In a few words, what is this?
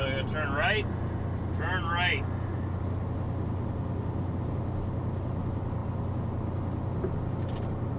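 truck engine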